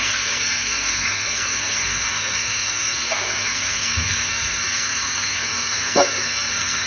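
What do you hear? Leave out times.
Steady hiss of a Cosmec CNC machining centre milling a block held in its rotary lathe chuck.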